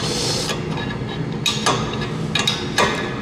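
A steel spanner clinking against bolts and a steel brake-adapter bracket as the bolts are fitted by hand. There is a brief rustling hiss at the start, then four sharp metallic clinks over the last two and a half seconds.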